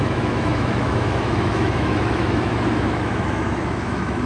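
A 2016 Ford F-150's 3.5-litre V6 idling steadily, a low even rumble.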